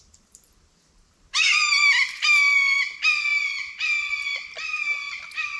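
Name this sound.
bird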